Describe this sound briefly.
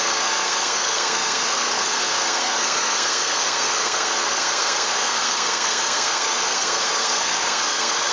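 2021 Iseki five-row riding rice transplanter running steadily while planting in a flooded paddy: engine and planting mechanism heard close up, loud and even, with a strong steady hiss over the engine's hum.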